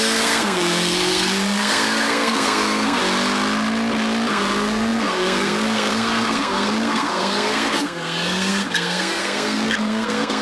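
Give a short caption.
Volvo 240 doing a burnout: the engine is held at high revs, its pitch wavering up and down again and again, over the hiss and squeal of the spinning rear tyres.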